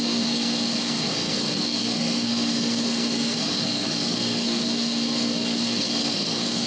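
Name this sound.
hum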